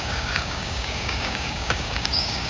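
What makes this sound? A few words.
birds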